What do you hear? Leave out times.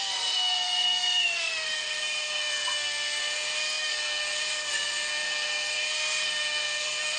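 Power drill spinning a cylinder hone in a cylinder bore of a Ford Barra inline-six block, to take out the ring lip and fine scoring: a steady motor whine over the stones scraping the cylinder wall.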